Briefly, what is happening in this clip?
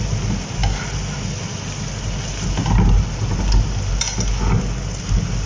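Chicken wings sizzling in a ketchup-and-honey sauce in a frying pan, with a steady hiss, while a spoon and slotted spatula stir and toss them, making irregular scrapes and clicks against the pan.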